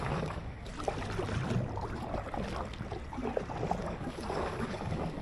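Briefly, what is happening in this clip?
Water sloshing and splashing against a kayak's hull in uneven swells.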